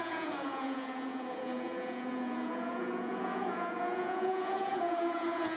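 Several Moto2 race bikes' Triumph 765 cc three-cylinder engines revving hard and pulling away from a standstill in practice starts. Their pitches overlap, dropping as gears change and rising again as each bike accelerates.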